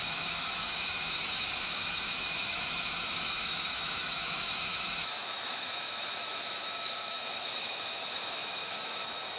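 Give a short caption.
F-35B's Pratt & Whitney F135 jet engine running on the ground, a steady high whine over a rushing roar.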